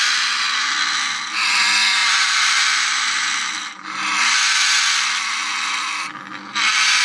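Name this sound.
parrot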